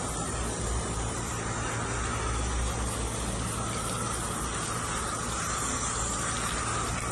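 Garden hose spray nozzle hissing steadily as it sprays water onto a wet Weimaraner's coat, over a steady low hum.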